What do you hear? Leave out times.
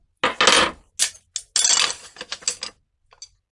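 Toasted bamboo cane being split with a knife.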